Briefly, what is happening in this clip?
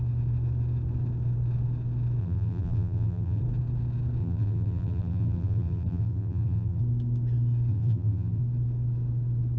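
Turboprop engines and propellers at takeoff power, heard from inside the passenger cabin: a loud, steady low drone through the takeoff roll and the climb after lift-off.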